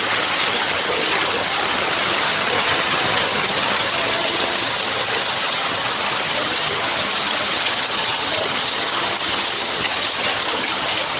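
Heavy rain falling steadily: a dense, even hiss of downpour.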